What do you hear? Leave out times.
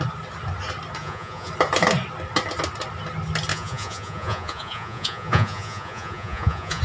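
Scattered light clinks and taps of metal measuring spoons jangling on their ring while a plastic salt canister is handled and tipped, over a faint steady high hum.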